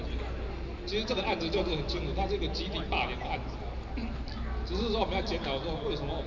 Jinan Road, Legislature - speech
Protest party, A young soldier deaths, Zoom H4n+ Soundman OKM II
台北市 (Taipei City), 中華民國